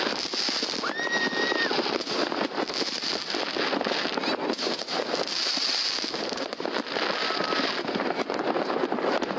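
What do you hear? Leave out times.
Fireworks going off all over the city at once: a dense, continuous crackle of many bangs and pops overlapping one another.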